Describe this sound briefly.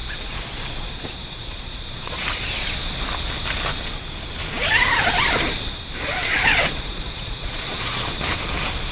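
A nylon dome tent's door zipper being pulled open, with rustling tent fabric and steps on grass, over a steady high chorus of night insects.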